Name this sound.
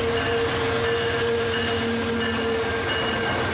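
train horn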